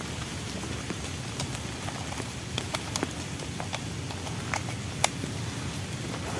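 Scattered light clicks and taps of a Saiga-410 shotgun being handled at the receiver and magazine, a few short ticks spread over several seconds, over a faint steady background hiss.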